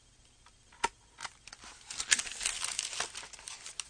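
Paper rustling and crinkling as a picture book's pages are turned and handled close to the microphone, with a single sharp click about half a second in and the rustling building up from about halfway.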